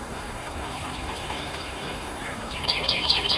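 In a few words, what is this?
bird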